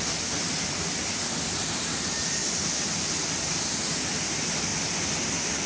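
Waterfall crashing into a rock plunge pool: a loud, steady rush of falling water.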